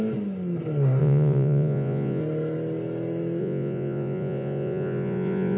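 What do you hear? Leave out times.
Car engine accelerating hard.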